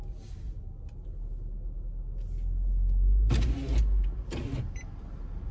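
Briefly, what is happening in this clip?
Car cabin sounds.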